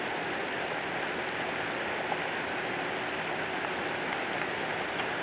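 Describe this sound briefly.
Steady, even rush of running water, a constant hiss with no breaks.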